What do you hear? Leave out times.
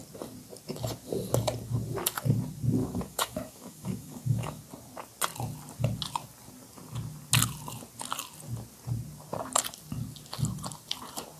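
Close-miked mouth sounds of a person eating spicy instant noodle soup.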